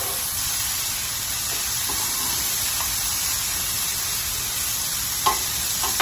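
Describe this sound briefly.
Green beans and brisket sizzling on a hot Blackstone flat-top griddle: a steady frying hiss.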